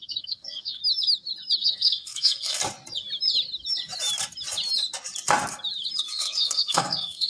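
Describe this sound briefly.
A flock of baby chicks peeping nonstop, a dense chorus of short, high chirps.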